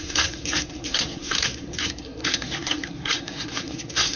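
Hand-twisted pepper grinder cracking black peppercorns: a run of quick, irregular crunching clicks, several a second.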